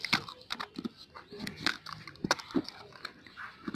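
Hands handling a cardboard box: irregular clicks, taps and scrapes as fingers grip and work the lid open.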